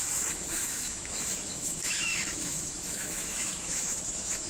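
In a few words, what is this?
insects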